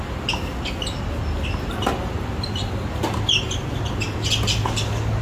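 Tennis rally on a hard court: several sharp racket-on-ball strikes, with short high chirps throughout.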